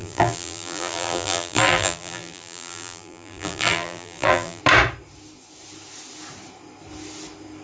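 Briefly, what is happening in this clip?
A cloth rubbing over a kitchen worktop.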